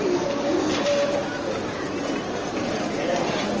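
Spectators chattering in the grandstand: a steady murmur of many voices with no clear words.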